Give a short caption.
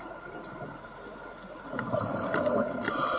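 Scuba diver breathing through a regulator underwater.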